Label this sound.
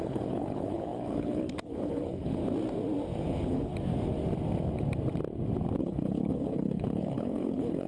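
dirt bike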